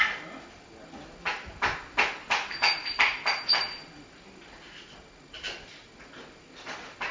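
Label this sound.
hammer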